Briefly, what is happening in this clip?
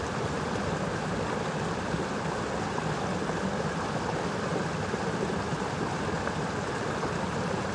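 Forest brook rushing steadily as cold water tumbles downhill.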